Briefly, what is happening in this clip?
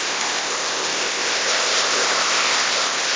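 Whitewater rushing steadily through a narrow rocky channel: a continuous, even roar of turbulent, foaming water.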